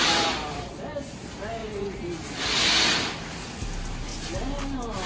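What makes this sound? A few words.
curtain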